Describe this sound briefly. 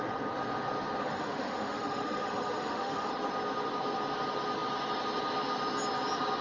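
Steady noise of a COMAC C919 airliner.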